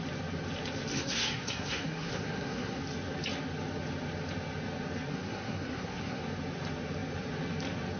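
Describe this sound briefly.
Steady low kitchen hum while frying oil heats on the stove.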